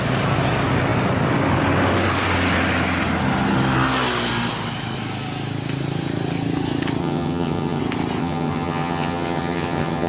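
Motorcycle engine running steadily at low speed, with wind and road noise. A passing vehicle swells up and fades between about one and a half and four and a half seconds in.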